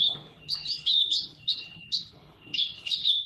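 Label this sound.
shrike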